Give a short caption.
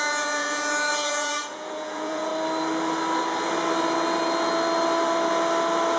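Ridgid 13-inch thickness planer running with a steady motor whine.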